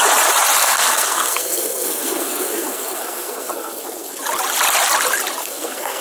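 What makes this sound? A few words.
water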